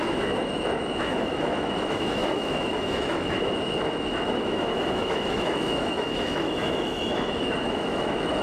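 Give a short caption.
R160 subway train moving close past the platform as it pulls out of an underground station, a steady rumble of cars and wheels.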